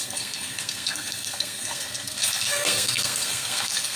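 Sliced onion and cumin seeds frying in hot oil in a steel karai: a steady, crackling sizzle. From about two and a half seconds in, a spatula stirs the onion, with a single tap against the pan near three seconds.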